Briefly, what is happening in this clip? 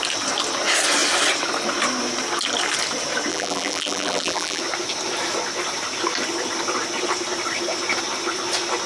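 Water trickling and splashing, with many scattered small clicks and knocks over a steady high-pitched whine.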